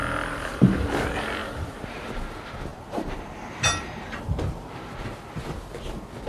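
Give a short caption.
Handheld percussion massage gun running steadily against a patient's upper back, a constant motor hum with a fixed pitch.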